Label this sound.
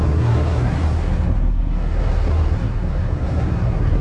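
boat engine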